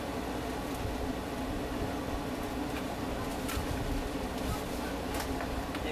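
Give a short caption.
Scattered sharp clicks and light knocks of craft supplies being handled and moved about during a search for a newly bought pack, over a steady low hum.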